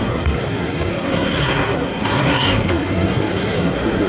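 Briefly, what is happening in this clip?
A fishing reel working against a hooked steelhead, with a few brief mechanical patches and a sharp click, over steady wind and river noise.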